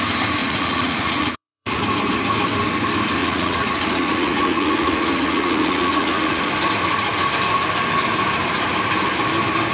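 Steady mechanical drone with a faint held tone, broken by a short gap of silence about one and a half seconds in.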